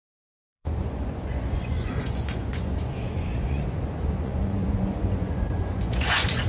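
Low outdoor rumble starting about half a second in, with a few faint clicks and light metallic clinks and scuffs from a long guandao-style polearm being handled and feet shifting on pavement; a brief cluster of sharper clinks and scuffs comes near the end.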